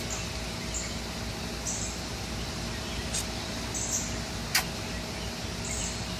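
Outdoor background noise with a faint steady hum, a few short high chirps scattered through, and a sharp click about four and a half seconds in.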